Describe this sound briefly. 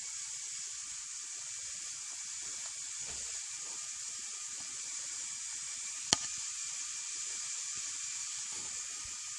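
Small electric motors of a remote-controlled LEGO Technic crane running, a steady high whir like a hiss that starts suddenly just before and holds even throughout.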